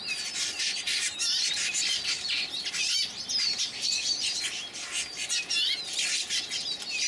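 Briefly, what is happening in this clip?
A flock of bramblings calling at a seed feeding table.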